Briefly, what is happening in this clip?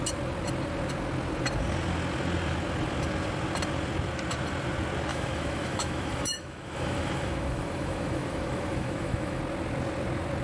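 A steady mechanical drone, with sharp metallic taps now and then from a ball-peen hammer striking a brake drum's hub and wheel bearing. The drone drops out briefly a few times.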